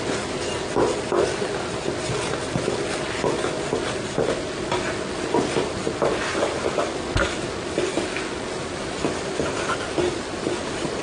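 Wooden spoon stirring dry flour, cornmeal and powdered milk in a glass mixing bowl: soft, irregular scraping with small knocks of the spoon against the bowl, one sharper knock about seven seconds in.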